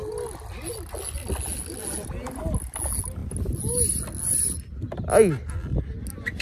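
Spinning reel being cranked to wind in line on a hooked kingfish, its gears turning with an intermittent thin high whine, over a steady low rumble. Short voice-like calls come and go, with a falling cry about five seconds in.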